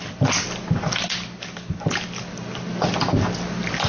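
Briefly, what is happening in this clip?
Sticky slime being kneaded and pulled apart by hand, giving irregular wet squishes, clicks and pops over a low steady hum.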